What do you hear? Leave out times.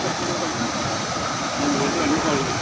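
Fast-flowing floodwater rushing steadily.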